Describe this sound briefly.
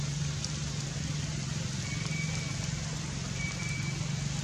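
Steady rain falling, with scattered drips.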